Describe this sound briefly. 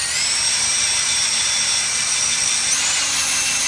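Electric power drill whirring as it spins an apple skewered on a metal rod.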